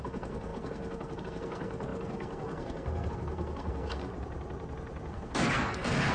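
Steady low drone of a helicopter, then near the end two loud bursts of automatic gunfire from a rifle fired out of it.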